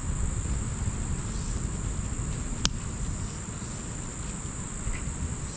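Steady high-pitched chorus of insects over a low steady rumble, with one sharp click about two and a half seconds in.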